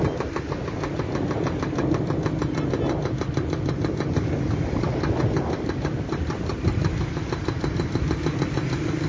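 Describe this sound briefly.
Doosan wheeled excavator's hydraulic breaker hammering pavement in fast, even blows over the excavator's running diesel engine.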